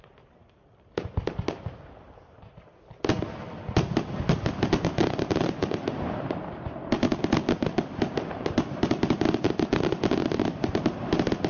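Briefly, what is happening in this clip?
Fireworks display: a few scattered reports.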